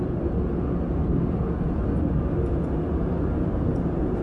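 Airbus A320 cabin noise in cruise: a steady low rushing hum of engine and airflow heard from a passenger seat, with a few faint light ticks.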